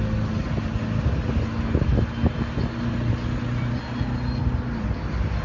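Stopped highway traffic heard through a phone's microphone: car engines idling as a steady low rumble, with wind buffeting the microphone. A low hum in the rumble stops about five seconds in.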